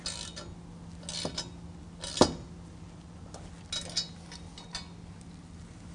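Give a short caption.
Ratcheting wrench tightening hex bolts on a steel snowplow push frame: scattered metallic clicks at an uneven pace, with a few sharper knocks of metal on metal, over a steady low hum.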